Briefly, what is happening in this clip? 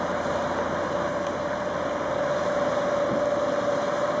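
Inland cargo barge's diesel engine running steadily with water churning along the hull, getting gradually louder as the stern passes close by.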